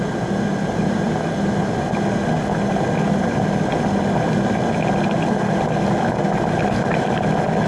Soundscapes > Indoors
Boiling water on an induction stove
Boiling pot of water on an induction stove, balcony door open. Recorded on a Thronmax MDrill One USB microphone.
hum, bubbling, water, boiling